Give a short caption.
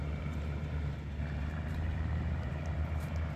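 RHN diesel multiple unit approaching with a rising rumble of wheels on rail.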